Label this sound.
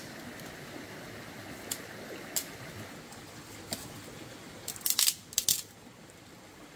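stream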